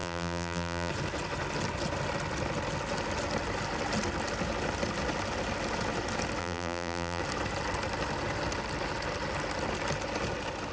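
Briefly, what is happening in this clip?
A #32 cast-iron meat grinder working steadily as it grinds chicken feet, bone and all.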